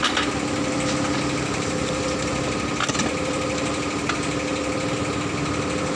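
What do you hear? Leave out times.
A steady machine hum.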